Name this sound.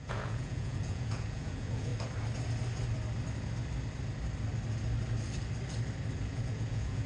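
engine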